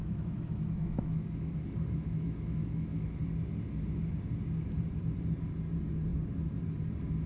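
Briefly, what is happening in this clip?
Steady low mechanical hum and rumble from running machinery, with a few faint clicks from hands working wires and pliers.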